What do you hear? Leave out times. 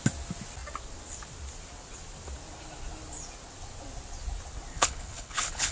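Sharp knocks of whole coconuts being set down and dropped against other coconuts on a heap: a few single knocks.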